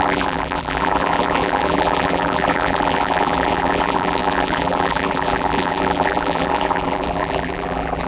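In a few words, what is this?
boiling pot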